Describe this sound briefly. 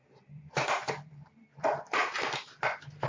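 Cardboard trading-card boxes and their packaging being handled on a glass counter: a string of short rustles, scrapes and knocks as boxes are picked up, opened and set down.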